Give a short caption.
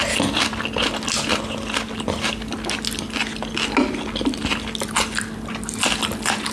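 Close-miked eating sounds of two people eating rice with kadhi and dal by hand: chewing, smacking mouth sounds and short crunches, with many irregular clicks. A steady low hum runs underneath.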